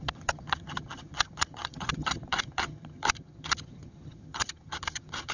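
Kitchen knife slicing red onion on a cutting board: quick, irregular taps of the blade hitting the board, several a second.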